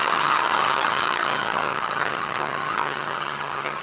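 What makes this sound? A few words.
vehicle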